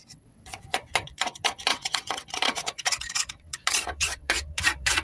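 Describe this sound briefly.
Hand scraping and rubbing at the oily, sludge-caked parts of a Yanmar TF160 diesel engine.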